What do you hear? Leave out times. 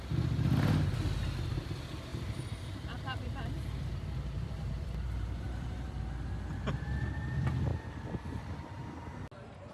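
Wind buffeting the microphone and road rumble from an open electric sightseeing buggy on the move.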